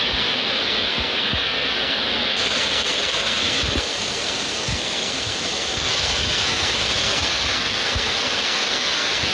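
Steady rush of waterfalls cascading down a cliff into a pool, with occasional low bumps of wind on the microphone.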